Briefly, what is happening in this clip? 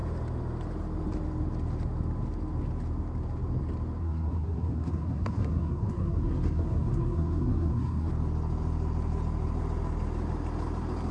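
Class 170 Turbostar diesel multiple unit moving slowly past.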